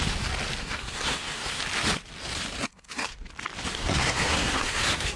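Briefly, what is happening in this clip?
Plastic rubbish and packaging crinkling and rustling as it is handled and dropped into a litter bin. The crinkling comes on and off.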